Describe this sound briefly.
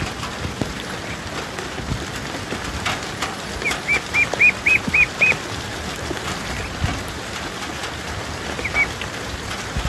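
Light drizzle pattering and dripping around a duck pen, with ducklings giving high, short peeps.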